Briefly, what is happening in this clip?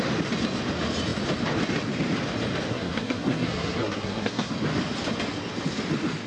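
Freight train of trailers on flatcars rolling past at speed: a loud steady rumble and rush with the wheels clicking over rail joints.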